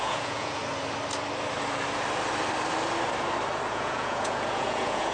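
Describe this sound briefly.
Inside a semi truck's cab while driving: steady engine and road noise, the engine pitch shifting slowly as it pulls through a turn. About six sharp clicks or knocks come at uneven intervals.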